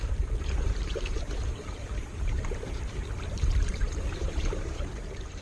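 Small water sounds lapping and trickling against a kayak hull, under a steady low rumble of wind on the microphone. It fades out near the end.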